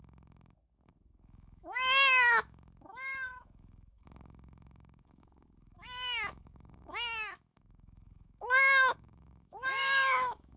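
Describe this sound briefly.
Young kitten meowing.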